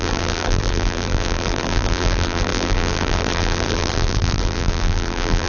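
Steady wind rush and low buffeting on the microphone at the front of the moving steam locomotive 23 023, a DB class 23, with the rumble of the running train underneath.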